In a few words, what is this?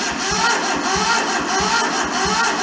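starter motor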